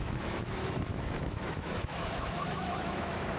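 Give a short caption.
Onboard sound of a go-kart racing, its engine running hard without a break, the pitch rising and dipping gently as it accelerates out of corners and slows into them.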